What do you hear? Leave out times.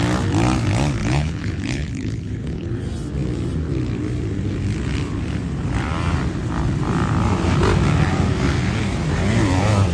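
Several motocross dirt bikes running on a track, their engines revving up and easing off as the riders ride the jumps and turns, the overall loudness swelling and fading as bikes pass.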